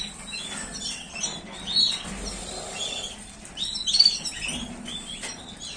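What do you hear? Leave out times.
Canary nestlings about eight days old peeping: many short, high chirps in quick irregular succession while they are handled in the nest, with a few faint handling clicks and rustles.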